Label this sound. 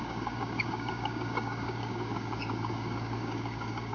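diesel engine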